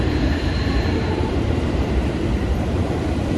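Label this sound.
train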